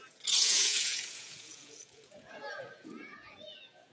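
A sudden loud rushing, hiss-like noise lasting under a second near the start, followed by onlookers' voices talking.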